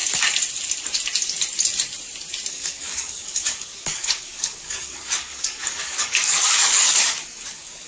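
Whole spices (bay leaves, cinnamon, cloves, fennel seeds) sizzling and crackling in hot groundnut oil in a kadai, with scattered pops and a louder burst of hissing about six seconds in.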